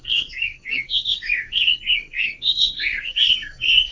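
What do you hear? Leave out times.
Kon Ka Kinh laughingthrush calling.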